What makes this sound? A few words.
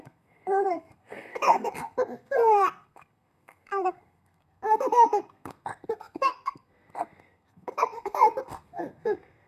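baby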